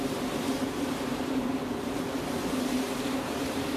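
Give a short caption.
Whale-watching boat's engine running at a steady drone, with a constant hum, over the noise of wind and choppy water.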